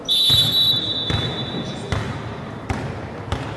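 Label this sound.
referee whistle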